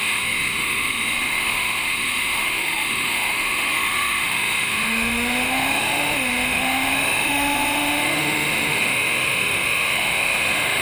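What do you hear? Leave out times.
Open-wheel racing car's engine heard from on board at full racing speed.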